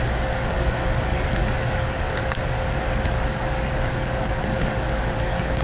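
Steady low background hum and hiss with a faint constant tone, under scattered light ticks and taps of a stylus writing on a tablet.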